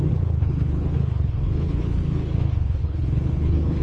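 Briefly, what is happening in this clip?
Motorcycle engine running steadily while riding, with road and wind noise. The engine note rises and falls with the throttle.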